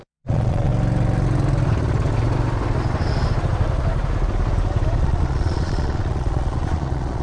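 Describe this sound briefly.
Single-cylinder TVS Raider 125 motorcycle engine running steadily on the road.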